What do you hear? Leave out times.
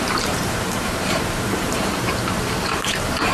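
Close-miked chewing of fried chicken meat, with irregular sharp wet mouth clicks and smacks.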